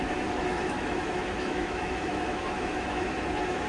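Smart & Brown toolroom lathe running steadily with no cut, spinning the workpiece in its collet chuck: a steady mechanical hum with a couple of held tones.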